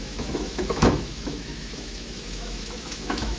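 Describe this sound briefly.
Liver and onions frying in a pan, a steady sizzle, with several short knocks and clatters from things being handled in a refrigerator.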